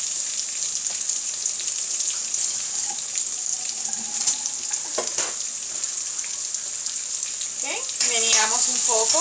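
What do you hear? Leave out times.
Sofrito of onion, sweet pepper and seasoning frying in oil in a pot.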